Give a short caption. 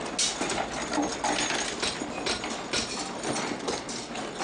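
Irregular metal clanks and knocks of hand metalworking in a factory workshop: hammer blows and metal parts being handled.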